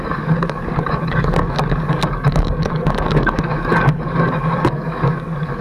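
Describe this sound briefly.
Fat bike tyre rolling over packed snow: a steady, loud drone from the tread, with many sharp clicks and rattles scattered through it.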